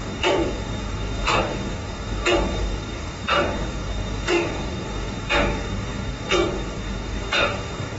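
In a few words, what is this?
clock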